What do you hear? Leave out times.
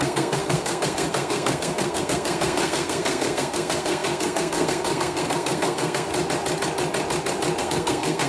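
CNY computerized embroidery machine stitching a test design after servicing, its needle running at a fast, even pace.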